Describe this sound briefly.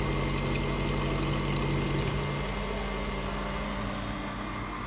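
Opel X16XEL 1.6-litre 16-valve four-cylinder petrol engine idling steadily.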